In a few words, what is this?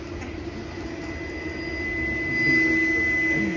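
ride motor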